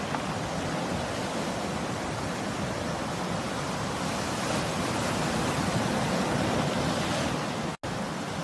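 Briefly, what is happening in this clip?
Sea surf breaking and washing up the shore.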